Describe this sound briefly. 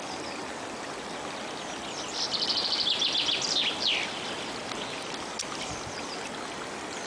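A small woodland stream trickling steadily, with faint bird chirps throughout.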